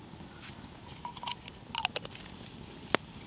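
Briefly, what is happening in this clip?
Knife tip tapping and picking at a brown eggshell to bore a small pressure-relief hole in its top.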